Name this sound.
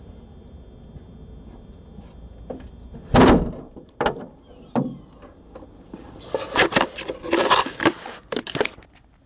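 car engine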